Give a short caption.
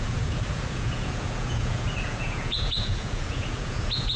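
Birds chirping in trackside trees.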